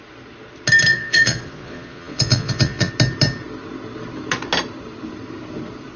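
Metal spoon stirring coffee in a ceramic mug: a quick run of about seven clinks against the mug's side, with two ringing clinks before it and two more clicks near the end.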